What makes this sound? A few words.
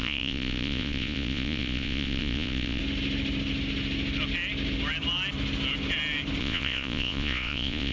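engine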